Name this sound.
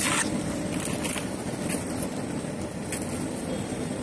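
rustling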